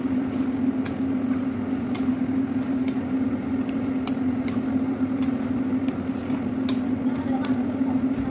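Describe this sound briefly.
A utensil stirring shredded cabbage in a metal pot, with scattered clicks and knocks against the pot over sizzling.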